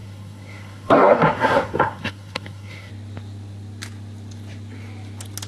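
Handling noise while mixing in a glass bowl: a loud scuffing rush about half a second in, then a few scattered light clicks and taps, over a steady low hum.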